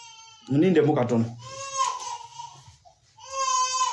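A small child crying in long, high-pitched wails, two or three drawn-out cries. A man's voice breaks in briefly about a second in.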